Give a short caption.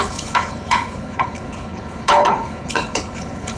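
Chopsticks scraping and tapping against a stainless steel tray while gathering leftover noodles.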